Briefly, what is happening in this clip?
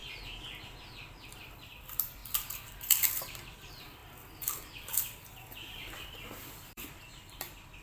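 A person eating soto: chewing and crunching on a fried prawn cracker (krupuk), with several sharp clicks of a metal spoon and fork against the ceramic bowl.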